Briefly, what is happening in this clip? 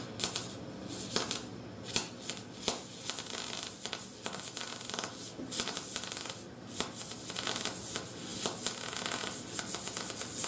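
MIG welder arc on steel, shielded with argon gas.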